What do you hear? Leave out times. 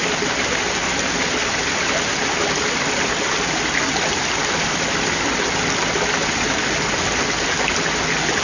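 Small creek running with a steady, even rush of water.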